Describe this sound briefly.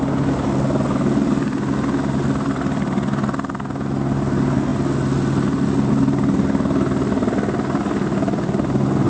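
Airbus H125 (AS350 B2 Ecureuil) helicopter hovering just above the ground: its single Arriel turboshaft gives a steady high whine over the rapid, even beat of the rotors and a steady low hum.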